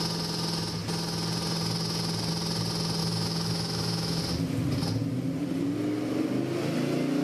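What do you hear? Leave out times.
Ford 408 cubic-inch Windsor stroker V8 (351W-based, FiTech fuel injection) on an engine dyno.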